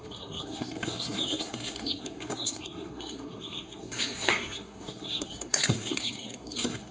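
Many newly hatched domestic chicks peeping at once, a constant overlapping chorus of short high falling chirps, with a few light knocks among them.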